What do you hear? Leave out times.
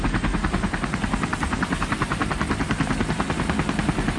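Helicopter overhead.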